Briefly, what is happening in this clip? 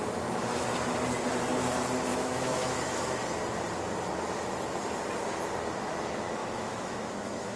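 A pack of Rotax Micro Max 125 cc two-stroke kart engines racing past at full throttle, many engines droning at once at slightly different pitches.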